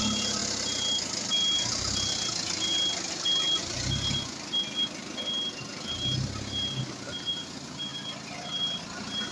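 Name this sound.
reverse alarm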